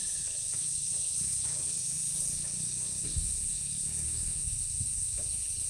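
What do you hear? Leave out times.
Insects shrilling in steady high tones.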